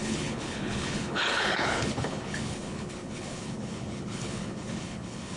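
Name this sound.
breath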